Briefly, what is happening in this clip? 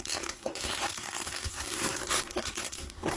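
Plastic packaging and thin foam wrap crinkling as they are handled and folded by hand.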